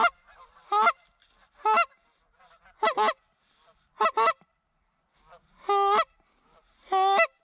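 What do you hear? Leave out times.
Canada goose honks, one at a time and loud.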